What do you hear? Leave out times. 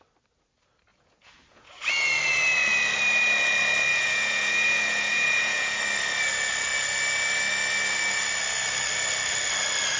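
Cordless DeWalt XR impact driver at its top speed, driving a 3/8-inch Spyder Mach Blue Stinger bit through plate steel more than a quarter inch thick.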